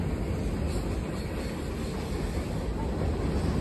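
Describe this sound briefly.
Norfolk Southern mixed freight train's cars rolling across a steel girder bridge: a loud, steady rumble of wheels on rail that goes on without a break.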